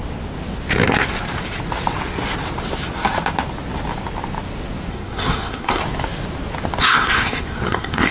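Pages of a K-pop album photobook turned and handled by hand: a few soft paper swishes and light taps spread through, the sharpest tap about eight seconds in.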